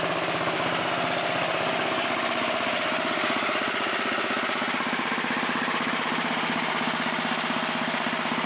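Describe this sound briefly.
Small garden-tractor engine of a Wheel Horse garden tractor running steadily.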